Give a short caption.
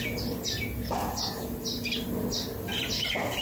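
Small birds chirping faintly in quick, repeated short notes.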